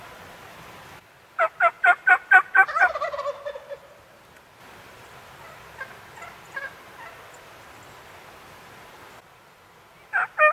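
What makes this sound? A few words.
wild turkey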